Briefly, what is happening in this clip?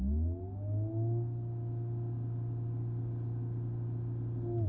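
Honda Civic Type R (FL5) 2.0-litre turbocharged four-cylinder, heard from inside the cabin on a quarter-mile launch.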